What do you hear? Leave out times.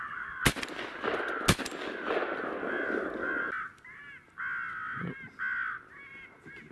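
Crows cawing without pause in a dense, overlapping chorus.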